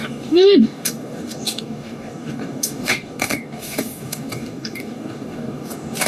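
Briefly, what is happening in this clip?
Hand-eating sounds.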